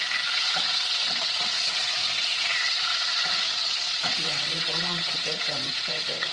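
Beef meatballs sizzling in hot oil in a stainless steel pot over high heat as they brown, with a steady hiss. A wooden spoon stirs and turns them against the pot.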